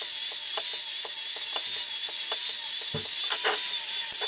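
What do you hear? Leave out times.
Angle grinder running with a thin, slightly wavering whine, its disc grinding the cut edges of a thin steel gas bottle to take off the burrs. A rapid, irregular ticking comes from the disc catching on the edge.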